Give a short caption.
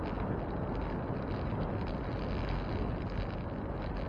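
Wind rushing over the microphone during a bike ride: a steady, low rumbling noise with no distinct events.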